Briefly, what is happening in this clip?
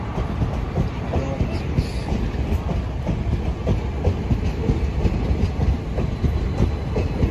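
Indian Railways express passenger coaches rolling past at a platform as the train arrives: a steady rumble with the clack of wheels over the rail joints.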